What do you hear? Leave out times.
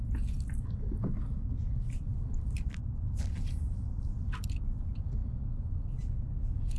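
Rustling and irregular sharp clicks of fishing tackle being handled in a kayak, as a jerkbait is got out and rigged, over a steady low rumble.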